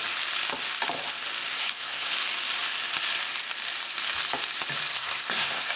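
Ground beef and sliced mushrooms sizzling steadily in a frying pan while a wooden spoon stirs them, with a few brief knocks and scrapes of the spoon against the pan.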